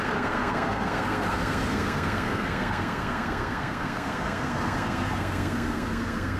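Cars driving past on a road: a steady wash of tyre and engine noise that eases off, then swells again as another car goes by about five seconds in.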